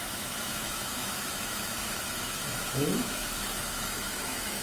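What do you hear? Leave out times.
Steady hiss of background noise.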